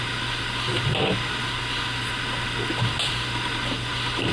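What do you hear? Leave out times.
A handful of short clicks and taps as small metal and plastic parts of a Daisy Powerline 880 air rifle are handled and fitted together.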